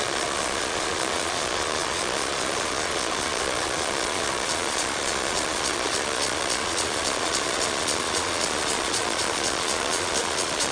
river, on the Bridge, Facing downstream, Cicada sounds
Zoom H2n MS+ XY+Spatial audio